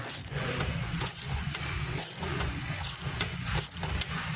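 Hand ratchet wrench clicking in repeated short bursts, about one to two a second, as it tightens a running-board bracket bolt. A steady low rumble runs underneath.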